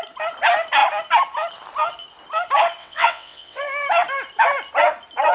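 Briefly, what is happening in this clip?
A pack of beagles baying while running a rabbit: many overlapping yelps and barks in a continuous chorus, the sound of hounds in full cry on a hot track.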